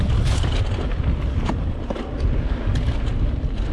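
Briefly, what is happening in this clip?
Mountain bike rolling down a dry, stony dirt singletrack: steady tyre and wind noise with knocks and rattles from the bike.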